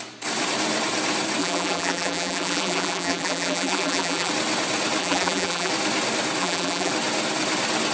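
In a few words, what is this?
keypunch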